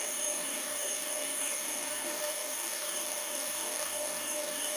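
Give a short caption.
Bandsaw running steadily with a constant motor whine over a wide hiss while its blade cuts notches into a pine pallet board.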